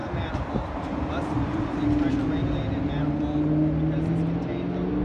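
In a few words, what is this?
traffic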